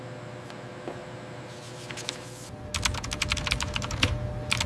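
Rapid typing on a computer keyboard, a quick run of key clicks that starts about three seconds in, over a low hum.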